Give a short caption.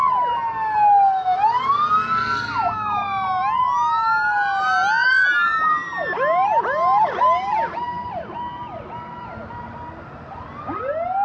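Sirens of emergency vehicles driving past in procession, several overlapping.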